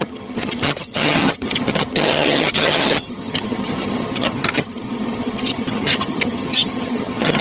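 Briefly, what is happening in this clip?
Cordless drill with a hole saw cutting through thin steel siding, heard as a few short, loud grinding bursts.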